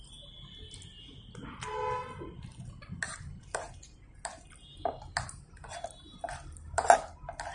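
Metal fork and knife clinking and scraping against a plate while cutting into a baked eggplant and cheese dish, in a scatter of sharp irregular clicks. A brief pitched hum about one and a half seconds in.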